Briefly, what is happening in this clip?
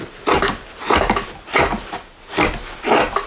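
A hook knife cutting across the grain of green maple as the bowl of a spoon is hollowed.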